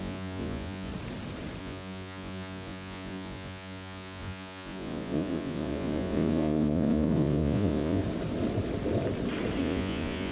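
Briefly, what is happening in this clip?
Thunderstorm: steady rain hiss with two long rolls of thunder.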